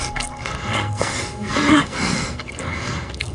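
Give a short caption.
Close-miked mouth sounds of a person eating fried chicken: chewing with several breathy puffs of air.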